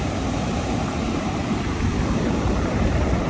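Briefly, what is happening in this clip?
Ocean surf breaking and washing onto a sandy beach.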